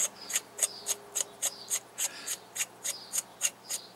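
Threaded metal bottom cap being screwed onto a Wizard's Apprentice Evolved II tube mod by hand: a run of short, scratchy rasps, about four a second, one with each twist of the fingers.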